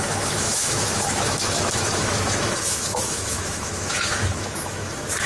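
Thick curry gravy simmering softly in a kadhai, a steady fine bubbling, with a few small clicks and plops as paneer cubes slide in from a steel plate and a silicone spatula moves them.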